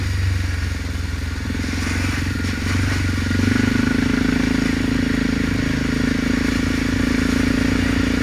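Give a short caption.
Single-cylinder four-stroke ATV engine running at riding speed on a trail, easing off and picking up again a few times.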